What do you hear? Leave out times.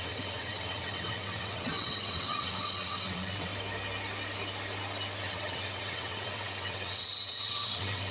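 Wood lathe running with a steady low hum while a turning tool is held against the spinning wooden spindle to cut fine decorative grooves.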